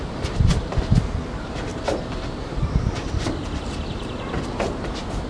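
Light footsteps of sneakers on floor tiles during a judo footwork drill: a scattered series of soft taps and scuffs against faint outdoor background.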